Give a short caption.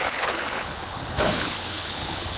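Frozen french fries frying in oil heated to almost 400 degrees, a loud, dense sizzling hiss.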